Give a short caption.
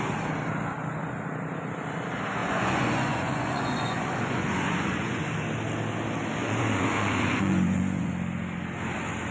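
Busy highway traffic passing close by: intercity buses and motorcycles going past one after another, engine and tyre noise swelling and fading with each pass.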